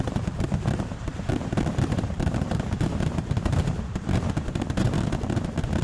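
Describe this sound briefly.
Kerala vedikettu fireworks: a dense, unbroken barrage of firecracker blasts that run together into a continuous loud crackle with deep booms underneath.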